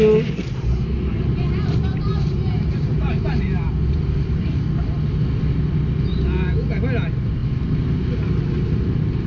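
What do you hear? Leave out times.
Busy outdoor market ambience: a steady low rumble underlies scattered voices of nearby vendors and shoppers. The voices come and go a few times.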